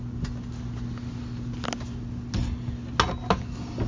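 A few short, light knocks and clicks of someone moving about and handling things in a small room, over a steady low hum.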